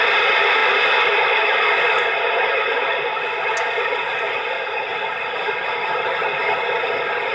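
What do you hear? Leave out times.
CB radio receiver hiss through the radio's speaker.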